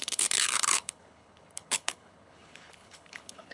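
Thin plastic wrapping on a toy surprise ball being peeled and crinkled by hand for about a second, tearing off in small pieces, followed by two light clicks a little past halfway and faint rustling.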